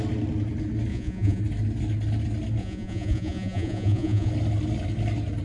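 Vintage pickup truck's engine running steadily at low revs as the truck creeps forward, a constant low hum.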